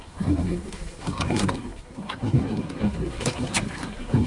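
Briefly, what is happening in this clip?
Gusty wind buffeting the microphone and water slapping against the hull of a small boat lying still on the sea, with a few light clicks.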